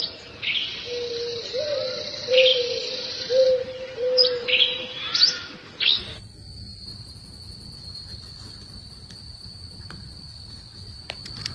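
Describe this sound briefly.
Birds calling and chirping over a steady high insect trill.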